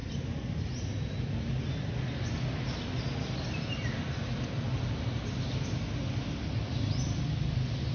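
Steady low outdoor rumble with a few faint bird chirps scattered through it.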